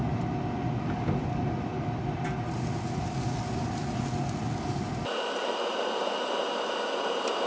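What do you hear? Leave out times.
Pellet grill running with a steady fan hum.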